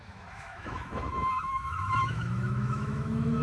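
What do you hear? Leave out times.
A car doing donuts on asphalt.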